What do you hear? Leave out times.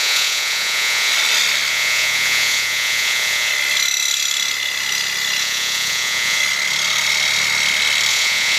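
Reciprocating saw with a bimetal blade cutting a cast-iron pulley, its motor running with a steady high whine.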